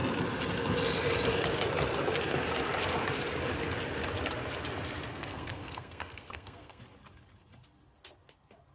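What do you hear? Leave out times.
Model railway trains running past on the layout: the small electric motor's hum and the wheels clicking over the rail joints.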